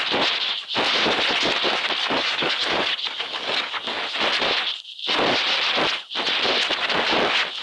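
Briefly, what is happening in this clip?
Steady crackling hiss inside a high-altitude balloon payload box during the climb, cutting out briefly several times.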